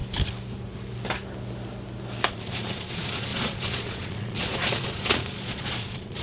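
Tissue paper rustling and crinkling as it is handled and folded back, with a few sharper crackles along the way.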